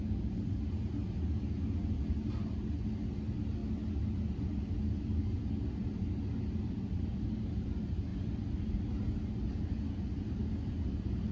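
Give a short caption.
Steady running noise of a Tri-Rail commuter train heard from inside a passenger coach rolling along at speed: a constant low rumble from the wheels and rails with a steady hum.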